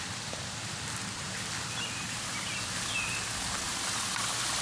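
Steady outdoor hiss with a few faint bird chirps in the middle and a single sharp click near the end.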